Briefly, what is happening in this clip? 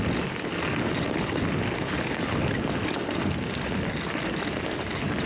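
Mountain bike moving over a rough, slippery track: a steady rolling crunch and rattle.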